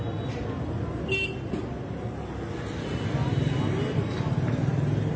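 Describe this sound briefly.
Busy market street ambience: motorcycles and other traffic running, with people's voices in the background.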